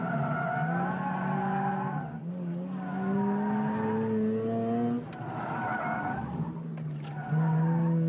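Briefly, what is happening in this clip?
Car engine revving hard through an autocross run.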